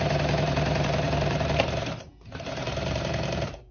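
Jones M949 sewing machine stitching at a steady speed, stopping briefly a little past two seconds in, then running again for about a second before it stops. A single click near the end.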